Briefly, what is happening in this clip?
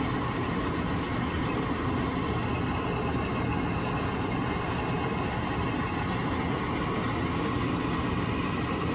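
Pot of udon noodles at a hard boil on a gas stove.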